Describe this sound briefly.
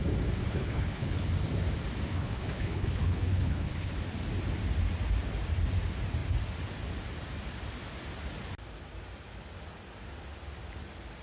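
Heavy rain pouring steadily under a thunderstorm, with a loud, uneven low rumble of thunder.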